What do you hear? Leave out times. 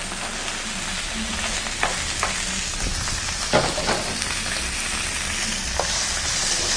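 Stir-fry vegetables sizzling steadily in a hot wok of avocado oil, garlic and ginger as they are tipped in and stirred with a wooden spoon. A few sharp clicks of the spoon knocking against the pan.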